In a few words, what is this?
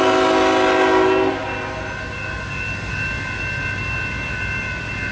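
train horn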